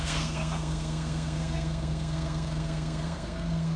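Alexander Dennis Enviro200 single-deck bus idling, heard from inside the saloon as a steady engine hum that dips briefly about three and a half seconds in.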